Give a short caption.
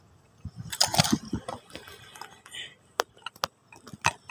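A thump.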